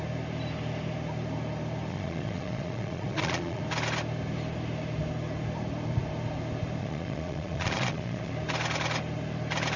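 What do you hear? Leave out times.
Steady hum of an idling vehicle engine.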